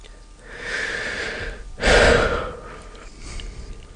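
A person sighing close to the microphone: a long breath in, then a louder breath out about halfway through, and a faint breath near the end.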